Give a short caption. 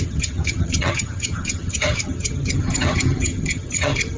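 1953 Westclox Dax pin-lever pocket watch movement ticking, faint, rapid and even, its balance wheel running. A few soft low bumps come from fingers handling the case.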